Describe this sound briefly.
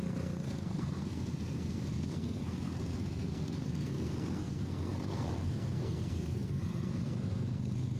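Dense crowd of motorcycles running and revving at low speed close by, a steady mass of small-engine noise.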